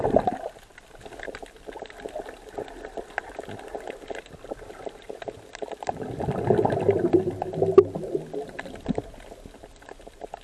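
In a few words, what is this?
water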